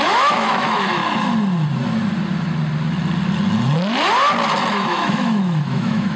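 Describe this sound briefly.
A car's engine exhaust idling with a steady note.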